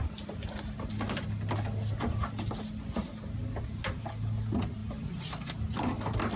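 Scattered clicks and taps of a plastic quick-connect fuel-line fitting and its clip being worked off a 2002 Ford Focus fuel filter, over a steady low hum.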